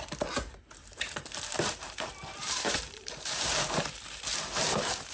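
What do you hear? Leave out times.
Cardboard box and plastic bubble-wrap packaging being handled during an unboxing: irregular rustling and crinkling with small scrapes and taps.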